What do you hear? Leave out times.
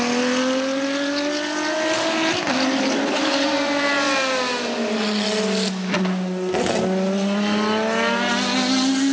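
Ferrari race car engines running at high revs, the pitch climbing and dropping again and again through gear changes as the cars pass.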